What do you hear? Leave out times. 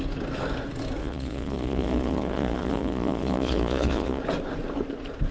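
Mountain bike rolling along a dirt singletrack.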